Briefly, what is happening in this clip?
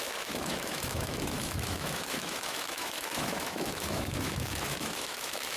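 A choir making a rainstorm with body percussion: a dense steady patter of many hands.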